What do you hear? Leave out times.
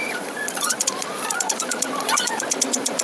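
Steel striker scraped hard against a rock to throw sparks, making quick runs of sharp, high clicks in several short bursts.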